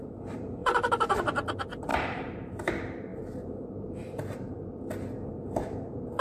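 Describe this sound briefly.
Kitchen knife cutting an onion on a cutting board.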